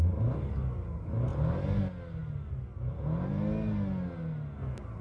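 BMW car engine revved twice while parked, its pitch climbing and falling each time. The second rev is the higher, toward about 6,000 rpm.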